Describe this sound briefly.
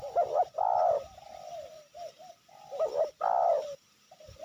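Spotted dove (tekukur) cooing without a break in repeated coo phrases, some louder than others.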